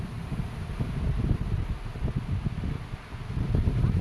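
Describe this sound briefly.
Wind buffeting the microphone over sea waves breaking on a beach.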